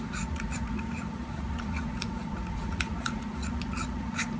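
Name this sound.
pliers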